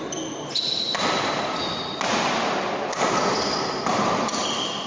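Sounds of a badminton doubles rally: rackets hitting the shuttlecock and players' footwork on the court, with some voices in the background.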